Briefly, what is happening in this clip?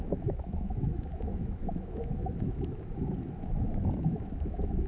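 Muffled underwater sound heard through a GoPro's waterproof housing: a continuous low rumble of water movement with scattered faint clicks and pops.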